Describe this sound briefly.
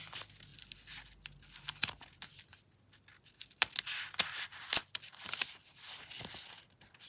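Sheets of vintage paper ephemera (postcards, printed papers and a stack of old card tickets) being handled, shuffled and flicked through by hand: quick papery rustles and slides.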